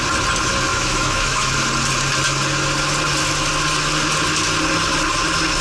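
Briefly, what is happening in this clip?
Race car engine running hard at a steady pitch, heard from inside the stripped, roll-caged cabin of a Renault on a dirt autocross track, over a constant rush of tyre and dirt noise.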